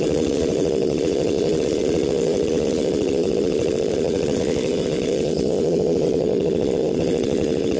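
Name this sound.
chainsaw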